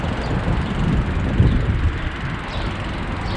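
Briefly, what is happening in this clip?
Wind buffeting a chest-mounted action camera's microphone during a bicycle ride: a low rumble that swells and fades over steady rolling noise, with a few faint short high chirps above it.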